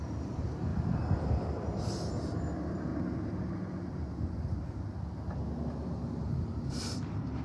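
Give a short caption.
Road traffic passing on a multi-lane road: a steady low rumble of tyres and engines.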